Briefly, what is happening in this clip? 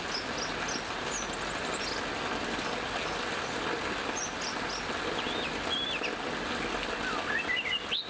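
Orange-headed thrush singing a long run of quick whistled and chirping notes that slide up and down, over a steady hiss of rain.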